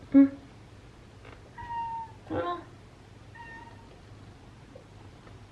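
Pet cat meowing in a few short calls, the loudest about half a second in.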